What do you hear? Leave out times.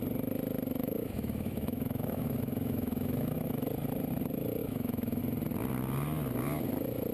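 Dirt bike engine running hard, heard from on board the bike, the throttle opening and closing so the pitch sweeps up and down a few times as it rides through leaf piles.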